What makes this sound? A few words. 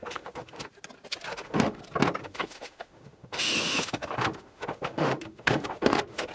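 angle grinder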